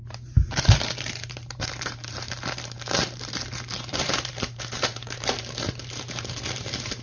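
Unboxing packaging being handled: continuous crinkling and rustling with many small crackles, starting about half a second in, over a low steady hum.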